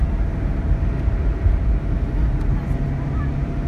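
Steady low rumble of a car driving along a highway, engine and tyre noise heard from inside the cabin.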